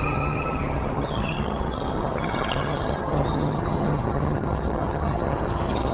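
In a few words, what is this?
outdoor ambience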